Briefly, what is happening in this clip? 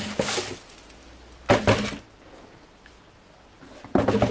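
Plastic wrapping rustling and crinkling in bursts as boots are lifted out of a cardboard shoebox, with several sharp knocks as the box and boots are handled and set down.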